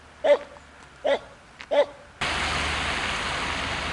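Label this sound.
dog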